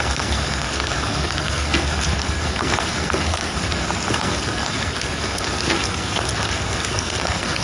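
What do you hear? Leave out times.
Steady rain falling on fallen leaves and grass, an even hiss dotted with frequent sharp ticks of single drops landing close by. A faint low rumble sits underneath and swells now and then.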